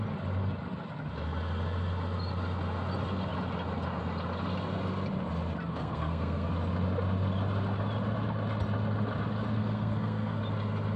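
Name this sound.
heavy machinery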